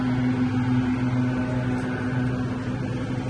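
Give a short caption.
Petrol leaf blowers running steadily: a constant engine drone with a steady low hum.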